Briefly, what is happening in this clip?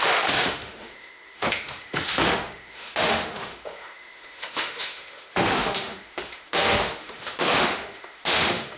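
Hammer and pry bar breaking apart wooden kitchen cabinets and wall panelling: an irregular string of sharp knocks and cracks.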